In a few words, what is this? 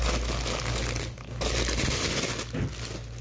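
plastic bag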